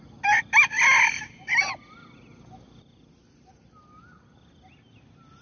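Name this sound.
rooster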